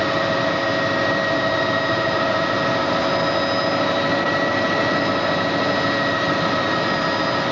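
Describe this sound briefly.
Helicopter in level flight, heard from inside the cabin: engine and rotor running with a steady whine of several pitches over a constant rushing noise.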